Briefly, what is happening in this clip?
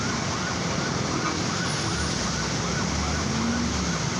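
Steady noise of a truck and traffic driving through floodwater.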